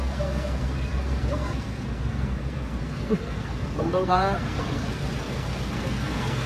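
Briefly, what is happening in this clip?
Road traffic on a bridge.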